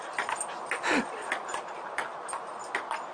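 Ping-pong ball clicking in irregular hits on the table, with a short cry that falls in pitch about half a second in.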